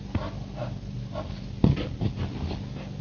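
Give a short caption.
A Dogo Argentino at play, making short scattered dog sounds, with a few sharp knocks.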